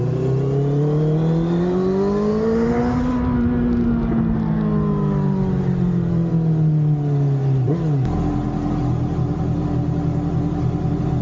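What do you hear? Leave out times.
2019 Honda CBR650R's inline-four engine through a Mivv GP Pro aftermarket exhaust.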